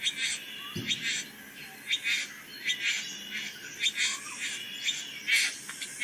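Male satin bowerbird's courtship display calls at his bower: a rapid series of short, harsh calls, several a second, some with a clear whistled note.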